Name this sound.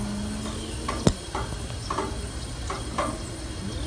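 cat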